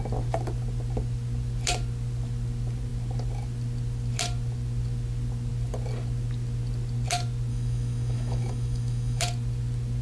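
Push-button ink converter of a Pilot Namiki fountain pen clicking as its button is pressed to draw ink from the bottle, four separate clicks a few seconds apart, over a low steady hum.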